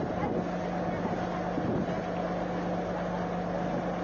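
Boat engine running steadily with a constant droning hum, heard from aboard the boat as it moves along the river.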